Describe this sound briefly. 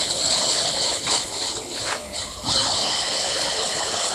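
Electric motor and gearbox of a child's battery-powered ride-on toy Jeep whining steadily as it drives over grass.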